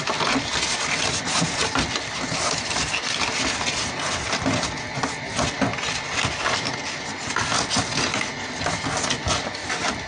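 Heavy cardstock being folded by hand along its score lines: faint, irregular crackles, clicks and rustles as the card creases and slides on the table.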